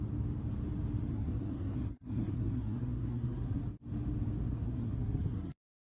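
A steady low mechanical hum over a faint hiss. It drops out twice for an instant and cuts off abruptly near the end.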